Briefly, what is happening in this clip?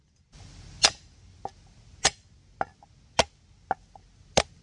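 Chopping with a blade.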